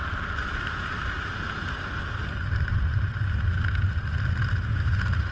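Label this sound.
wind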